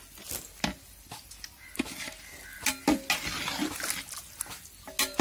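Metal ladle stirring rice into thick masala gravy in a large aluminium pot: a string of sharp clanks of the ladle against the pot, loudest about three seconds in and again near the end, with wet sloshing in between.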